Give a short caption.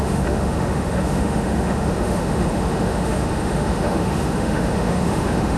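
Steady road and tyre rumble heard inside the cabin of a car being towed along an asphalt highway.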